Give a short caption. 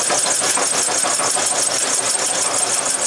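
Gas clothes dryer starting up.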